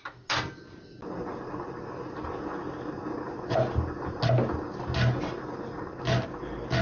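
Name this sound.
knife chopping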